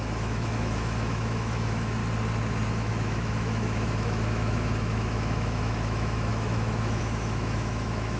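Truck engine running steadily to power a hydraulic crane working a bucket over a hopper of hot asphalt, with a thin steady whine above the low engine hum; the level picks up slightly about half a second in.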